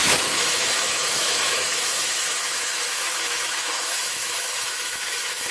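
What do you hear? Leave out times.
Meat stock poured into hot caramelized sugar and oil in a steel pot.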